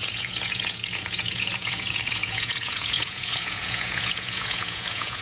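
Pieces of goat liver, heart and kidney dropped into very hot oil in a non-stick frying pan, sizzling and crackling steadily. This is the sound of oil hot enough to seal in the liver's moisture and keep it soft.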